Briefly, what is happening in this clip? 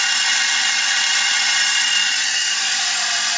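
Magnetic tumbler running at high speed: a 1/3 hp DC motor spins neodymium magnets under a bucket, churning stainless steel pins through water in a steady, hissy whir.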